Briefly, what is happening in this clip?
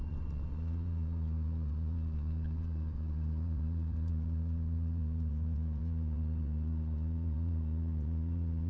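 Sports car engine heard on board during a mountain-road drive.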